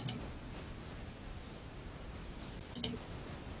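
Computer mouse clicks: two quick clicks just after the start and another quick pair about three seconds in, over faint room noise.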